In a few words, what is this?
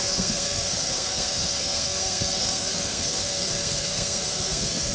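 hiss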